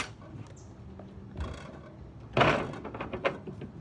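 A few knocks and clicks, with a short, loud scraping rush about two and a half seconds in.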